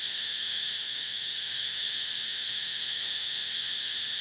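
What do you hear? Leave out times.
Steady, high-pitched drone of an outdoor insect chorus, unbroken throughout.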